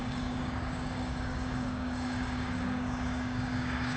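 Electric motor and propeller of a Ben Buckle Junior 60 RC model plane in flight under half throttle, a steady drone on one pitch, with wind rumbling on the microphone.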